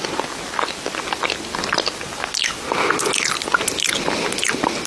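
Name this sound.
dog licking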